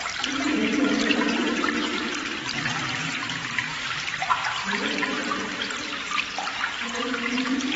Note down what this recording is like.
A small waterstream in an abandoned iron mine and far reverberation of our discussions.